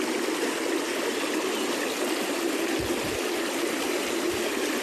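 Mountain stream flowing steadily, an even rush of water, with a couple of soft low bumps about three seconds in.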